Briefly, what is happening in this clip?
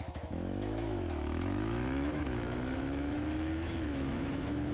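Yamaha TT-R125 dirt bike's single-cylinder four-stroke engine accelerating hard from the launch and shifting up through the gears. The pitch climbs.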